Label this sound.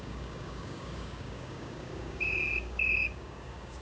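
traffic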